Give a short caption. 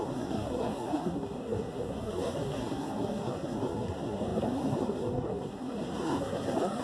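Passenger train running at speed, heard from inside a coach at an open window: a steady rumble of wheels on the rails.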